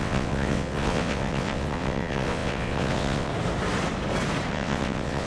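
Freight cars of a long train rolling past close by: steady rumble and clatter of steel wheels on the rails.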